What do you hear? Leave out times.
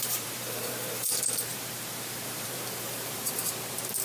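Pliers clicking and snipping against a metal fishing hook in scattered groups of short, sharp metal clicks, as the hook is gripped and cut at.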